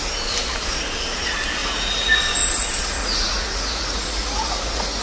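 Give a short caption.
Outdoor ambience: a steady hiss over a low hum.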